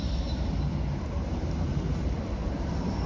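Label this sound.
tram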